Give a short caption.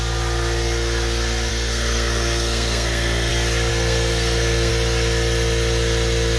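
Electric vertical-tank air compressor running steadily, its motor and pump giving a constant hum with steady tones.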